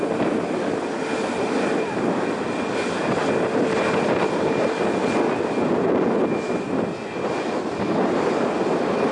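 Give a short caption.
Boeing 737-8 MAX's two CFM LEAP-1B turbofan engines running at high power as the jet rolls along the runway.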